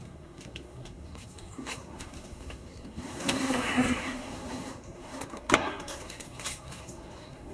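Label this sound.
pet animal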